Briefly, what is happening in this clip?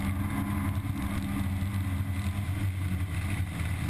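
1991 Mazda Miata's stock-exhausted 1.6-litre four-cylinder engine running hard at track speed, heard from inside the cabin, with steady road and wind noise. Its pitch rises in places.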